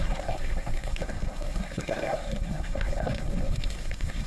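Underwater sound through a GoPro housing: a steady muffled low rumble of moving water, with scattered sharp clicks and a few short warbling bubble sounds.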